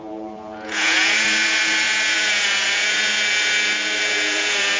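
Power drill running steadily at speed, boring a hole in wooden door framing. It starts abruptly about a second in.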